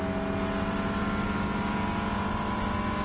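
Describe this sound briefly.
Triumph Spitfire race car's four-cylinder engine, heard onboard at racing speed.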